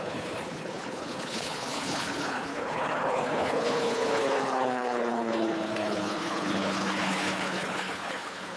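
Yak-52 trainer's nine-cylinder radial engine with propeller, droning as the plane flies low past. It grows louder toward the middle, then drops steadily in pitch as it goes by and away.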